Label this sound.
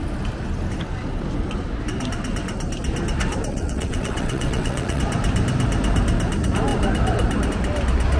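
crossing signal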